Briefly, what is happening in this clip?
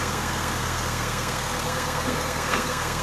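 Land Rover Series 2A's 2.25-litre four-cylinder diesel engine running at low revs as the truck creeps forward, its pitch rising and falling several times as the throttle is worked, with a couple of sharp clicks.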